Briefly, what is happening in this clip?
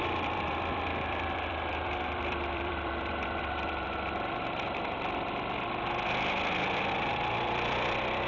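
Twin-cylinder motorcycle engine running on the road, its pitch dropping and climbing again as it shifts through the gears.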